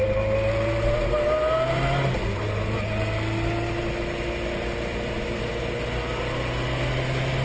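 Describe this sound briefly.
Sport motorcycle engine running under way, heard from a camera mounted low on the bike together with road and wind noise.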